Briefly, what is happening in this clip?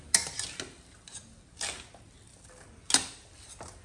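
Spatula and utensils clanking and scraping against a steel wok while tossing and stirring fried noodles with greens, over a low sizzle. There are scattered sharp clanks.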